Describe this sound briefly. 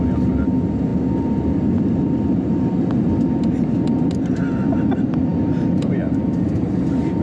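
Airbus A321neo jet engines at takeoff thrust heard inside the cabin: a loud, steady low rumble with a thin steady whine above it, through the takeoff roll and climb-out.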